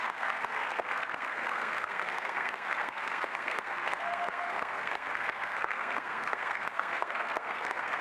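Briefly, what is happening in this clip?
Audience applauding: dense, steady clapping that holds at an even level.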